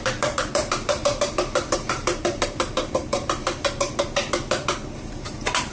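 Paprika shaker shaken over the potatoes: a fast, even clicking of about six shakes a second that stops about four and a half seconds in. Two sharper single knocks follow near the end.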